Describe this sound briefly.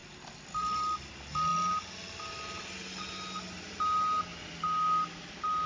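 John Deere 304J compact wheel loader's diesel engine running as it manoeuvres.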